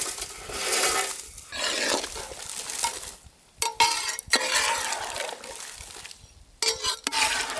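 Dry instant noodle cakes (Maggi) being broken and dropped into a large cooking pot of vegetables, crackling and clinking in several bursts with short pauses between.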